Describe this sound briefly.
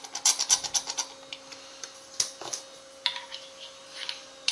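Bottles, containers and utensils being handled while oils are mixed: scattered clinks and taps.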